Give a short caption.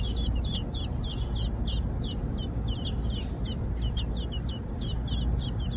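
American robin nestlings begging at the nest.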